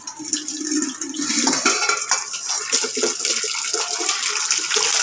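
Water poured slowly through a perforated steel strainer into a steel pot below, splashing on the metal as boiled watermelon-rind cubes tumble onto the mesh. The pour grows a little louder about one and a half seconds in.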